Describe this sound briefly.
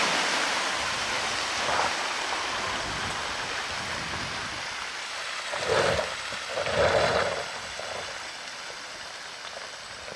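Mercedes EQC 4x4² electric SUV ploughing through a muddy water hole.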